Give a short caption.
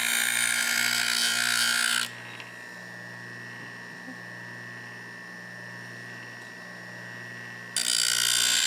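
Bench grinder wheel grinding the steel of a rusty drawknife blade: a loud, harsh hiss in three stretches.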